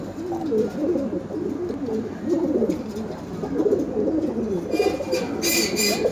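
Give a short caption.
Satinette pigeons cooing almost without pause, several low coos overlapping one another.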